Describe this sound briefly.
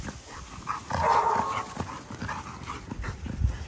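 American bully dogs and puppies playing close by: irregular scuffling and padding about.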